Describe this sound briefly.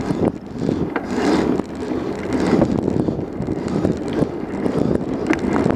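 Wind on the microphone and tyre and road noise from a bicycle-mounted camera while riding, with frequent small rattles and clicks from the bike and mount over the pavement.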